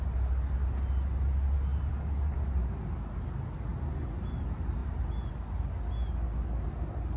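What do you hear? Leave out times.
Small birds chirping repeatedly over a steady low rumble.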